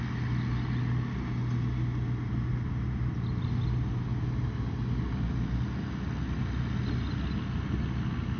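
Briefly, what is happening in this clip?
Komatsu bulldozer's diesel engine running steadily with a low rumble.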